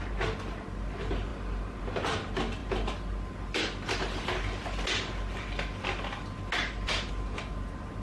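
Irregular sharp knocks and clacks from mopping a polished timber floor, about seven of them, the loudest about four and five seconds in. A steady low hum runs underneath.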